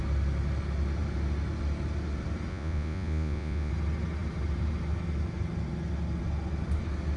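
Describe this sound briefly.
Dennis Trident double-decker bus's diesel engine and Voith DIWA automatic gearbox, heard from inside the bus while it drives along.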